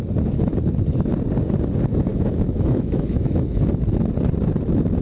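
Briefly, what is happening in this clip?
Wind buffeting the microphone: a loud, rough, steady rumble that stays low in pitch and never lets up.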